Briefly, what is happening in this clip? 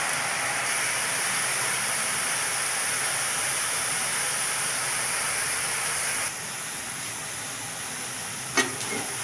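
Thin besan sev strands deep-frying in hot oil in a kadai.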